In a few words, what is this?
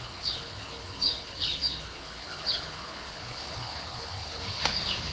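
chirps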